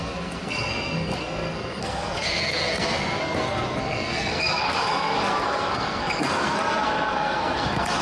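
Badminton doubles rally: court shoes squeak on the floor again and again, and racket strikes on the shuttlecock crack sharply a few times, the clearest about three, six and a half and eight seconds in.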